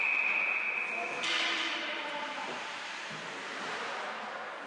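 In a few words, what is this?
whistle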